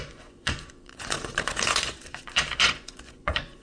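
Tarot cards handled over a wooden table: several sharp taps as cards are knocked and laid down, with a papery shuffling rustle about one and a half seconds in.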